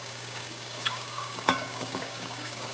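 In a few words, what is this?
frying pan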